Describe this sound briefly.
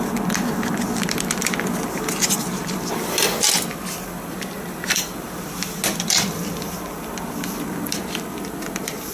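Hands opening a mobile phone and taking out its SIM card.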